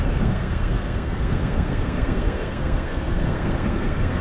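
Wind rushing over the helmet camera's microphone while riding a Yamaha Jupiter MX King motorcycle at speed, with its engine and tyre noise underneath as a steady low rumble.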